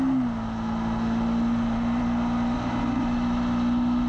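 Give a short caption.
Suzuki SV motorcycle's V-twin engine pulling hard under load.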